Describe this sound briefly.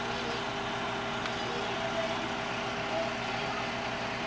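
Utility bucket truck's engine idling steadily.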